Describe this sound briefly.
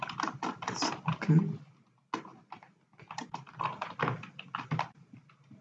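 Computer keyboard typing: bursts of rapid keystrokes separated by short pauses.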